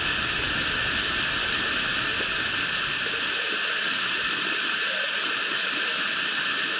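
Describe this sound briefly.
A steady hiss.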